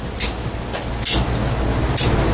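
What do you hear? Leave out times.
Bonsai pruning shears snipping thin elm twigs.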